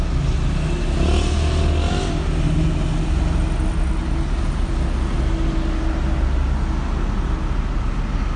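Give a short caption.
Car engine idling, heard from inside the cabin while stopped in traffic, with the rumble of surrounding traffic.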